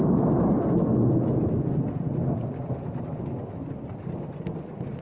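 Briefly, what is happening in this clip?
Rolling thunder.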